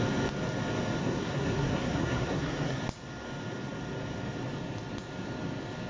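Steady whirring hiss of a machine's fan running, with a sharp click about two and a half seconds in, after which the sound drops a little quieter.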